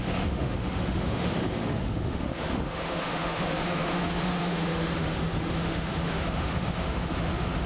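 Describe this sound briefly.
Multirotor drone's electric motors and propellers buzzing steadily, heard close up from the drone itself, their pitch shifting a little now and then as it manoeuvres, with wind rushing over the microphone.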